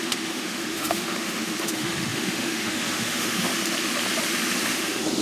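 Pond fountain spraying: a steady, even hiss of falling water.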